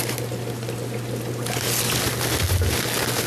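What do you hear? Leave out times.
Plastic artificial vine leaves faintly rustling and clicking as the string of vines is handled and untangled, in short spells.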